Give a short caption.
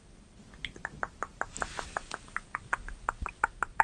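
ASMR mouth sounds.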